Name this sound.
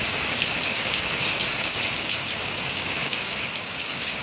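rain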